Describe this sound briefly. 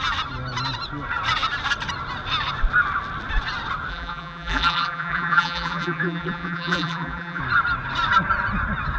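A dense chorus of snow geese calling, many birds honking and yelping over one another without a break.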